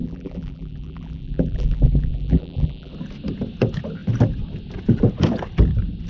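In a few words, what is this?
fishing reel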